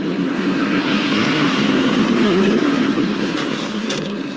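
Single-engine float plane's propeller engine passing low overhead, growing louder to a peak about two seconds in and then fading.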